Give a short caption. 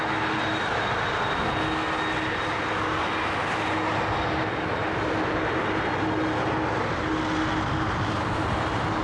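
Airbus A310-300's twin General Electric CF6-80C2 turbofan engines running at low taxi thrust: a steady, loud jet rush with a held low tone as the airliner taxis onto the runway.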